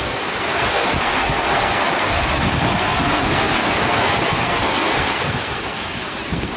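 Small waves breaking and washing up a pebble beach, the surf swelling to its loudest about three and a half seconds in. Wind buffets the microphone with an uneven low rumble.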